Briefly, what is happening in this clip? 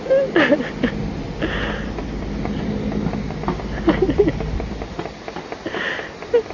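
A yellow-headed amazon parrot being misted with water from a pump sprayer: a few short hisses of spray, scattered sharp clicks, and small short low calls from the parrot.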